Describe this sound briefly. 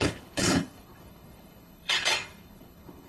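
Cardboard box being cut and opened by hand: irregular short scrapes and taps as a blade runs along the packing tape and the cardboard is handled.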